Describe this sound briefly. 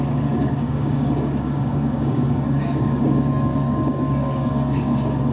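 JR East 115 series electric multiple unit running, heard from the cab: a steady rumble of wheels on rail with a constant low hum and a faint higher whine from the traction motors.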